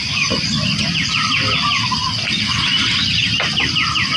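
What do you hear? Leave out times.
Birds calling.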